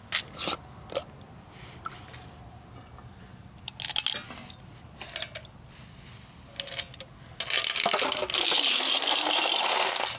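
Steel sockets clinking and rattling against a glass jar and a stainless steel strainer as they are tipped out. About eight seconds in, a loud rush of liquid splashing into the strainer runs for nearly three seconds and cuts off sharply.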